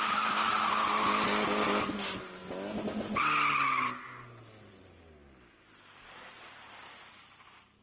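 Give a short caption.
Saab 900 2.0 turbo revving hard as it launches in a burnout.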